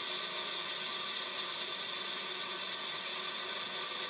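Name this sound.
machine motor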